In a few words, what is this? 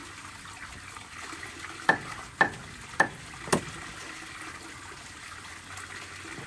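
water tap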